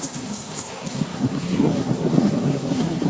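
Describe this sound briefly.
Footsteps walking through long grass, with the grass swishing and rustling against the legs.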